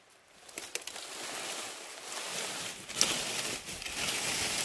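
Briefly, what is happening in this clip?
Dry brambles, twigs and dead leaves rustling and crackling as they are pulled and trampled, with a few sharp snaps.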